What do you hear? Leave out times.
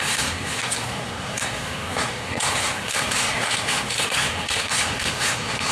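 Tailor's shears cutting newspaper: irregular sharp snips.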